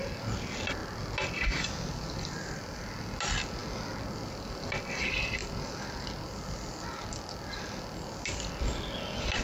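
Kitchen knife cutting raw beef liver on a granite slab, the blade striking the stone in sharp, irregular clicks every second or two.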